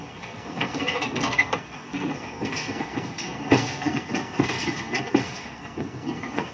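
Steel crawler tracks of a Sumitomo hydraulic excavator clanking and rattling as it climbs onto the steel loading ramp of a self-loader truck, an irregular run of knocks that starts shortly after the beginning and is loudest around the middle.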